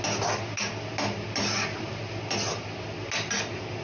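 Metal spoon stirring and scraping masala in a metal kadai, clinking against the pan about eight times at uneven intervals, over a steady low hum.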